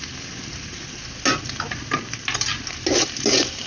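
Sliced onions and ground spices sizzling in hot oil in a metal kadai. A metal spatula starts scraping and stirring them about one and a half seconds in, with the strokes coming faster near the end.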